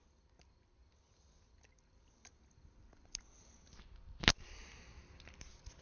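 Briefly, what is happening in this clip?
Pond fish taking floating feed at the water's surface: scattered small clicks and pops, faint against a quiet background.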